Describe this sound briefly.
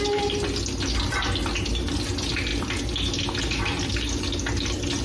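Light clicks and rustles of food and paper being handled on a countertop while loading a platter, over a steady faint hiss.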